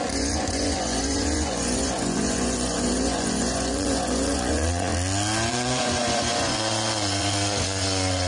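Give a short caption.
Two-stroke chainsaw running under load while ripping a log lengthwise, its engine pitch wavering as the chain bites.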